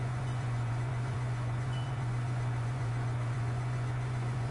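A steady low hum under an even background hiss, unchanging throughout, with no other sound above it.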